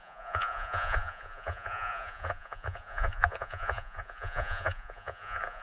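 Skis scraping and hissing over packed snow during a downhill run, with uneven scratchy clicks and a low buffeting rumble. It gets louder about half a second in.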